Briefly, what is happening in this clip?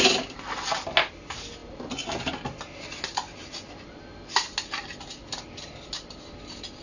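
Stainless steel camping kettle being unpacked by hand: its lid, a gas burner and the thin metal plates of a folding pot stand are lifted out.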